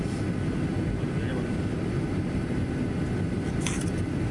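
Steady low rumble of cabin noise in a Boeing 737-800 taxiing after landing, its CFM56-7B engines running at idle, with one brief sharp click nearly four seconds in.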